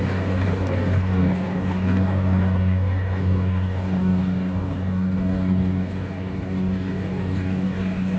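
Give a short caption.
Kubota DC-70 Plus rice combine harvester running steadily under load as it cuts and threshes rice: a loud, deep engine hum with the whir of its machinery.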